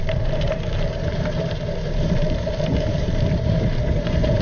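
Wind buffeting the microphone of a handlebar-mounted camera on a bicycle riding a gravel trail, with scattered clicks and rattles from the tyres and bike on the gravel. A faint steady whine runs underneath.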